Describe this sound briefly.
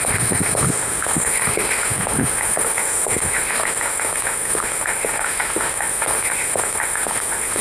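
Footsteps on a boardwalk: a run of faint, irregular light knocks and clicks, under a steady high-pitched buzz.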